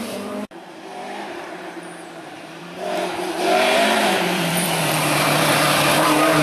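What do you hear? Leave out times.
Rally cars driving hard past the microphone one after another on a gravel stage, their engines revving up and dropping in pitch again and again through gear changes.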